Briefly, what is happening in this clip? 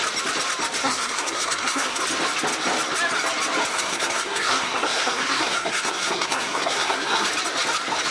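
Loud, steady din of a dense crowd, with voices mixed into a constant rushing noise.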